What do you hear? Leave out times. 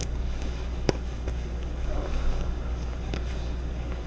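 Hands squeezing and crumbling reformed gym chalk chunks in loose chalk powder, a soft gritty crunch with a few sharp snaps as pieces break.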